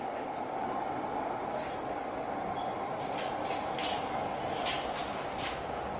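Aeromóvel pneumatic people-mover car running along its elevated guideway, heard inside the cabin: a steady running noise with a constant mid-pitched tone, broken by a few short clicks.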